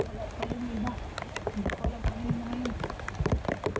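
Rain falling and dripping onto hard surfaces and containers: irregular sharp taps of drops, several a second.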